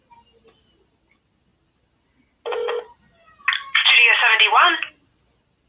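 A phone call heard through a smartphone's loudspeaker, thin and tinny as a phone line is. After a quiet stretch, a short beep or tone sounds about two and a half seconds in. About a second later a voice comes on the line and speaks for over a second.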